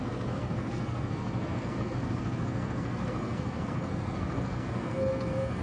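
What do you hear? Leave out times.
1999 NovaBus RTS transit bus with a Cummins ISC inline-six diesel, heard from on board. The engine idles steadily.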